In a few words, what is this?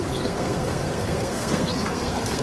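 bird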